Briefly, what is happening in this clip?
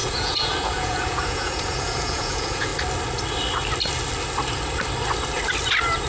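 Outdoor ambience with birds.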